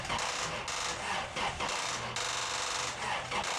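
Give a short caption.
Hot oil in a turkey fryer pot crackling and sizzling as a fried turkey is lifted out of it on its rack. It starts suddenly and comes in uneven surges.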